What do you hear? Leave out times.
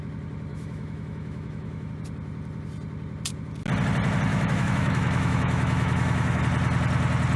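Crane truck's engine running steadily with an even, unchanging pitch.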